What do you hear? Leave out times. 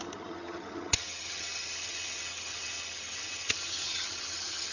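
Small clicks and taps of sheet-metal pieces being handled over a faint steady hum.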